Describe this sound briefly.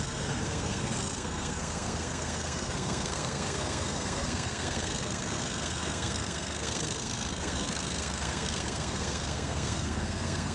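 Engines of tracked Argo 6x6 amphibious ATVs running steadily as they drive through a creek.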